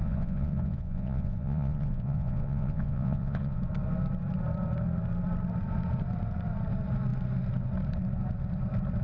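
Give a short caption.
Can-Am quad bike's engine running under way on a wet, rocky trail: a dense, steady low rumble with scattered knocks from the ride.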